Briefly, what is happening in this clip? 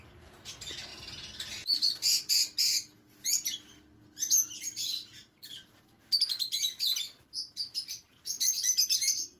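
Lovebirds chirping in many short, high-pitched bursts of rapid cheeps, repeated irregularly throughout.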